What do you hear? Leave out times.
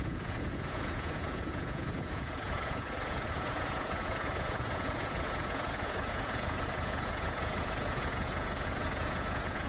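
A parked truck's engine idling steadily.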